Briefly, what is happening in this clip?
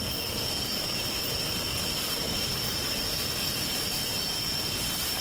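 Steady high-pitched chorus of night insects, holding two constant pitches throughout.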